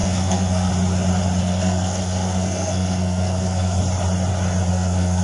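Combine harvester engine running steadily while harvesting corn, a constant low drone.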